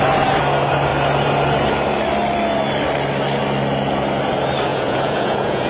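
A vehicle engine droning steadily under a dense wash of noise.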